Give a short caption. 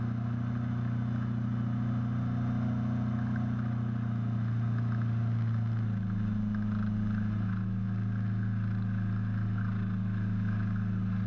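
BlackHawk paramotor quad's engine and propeller running steadily in flight, a loud even drone.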